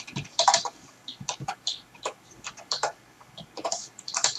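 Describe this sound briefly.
Typing on a computer keyboard.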